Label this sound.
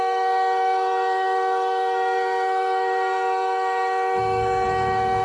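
goal horn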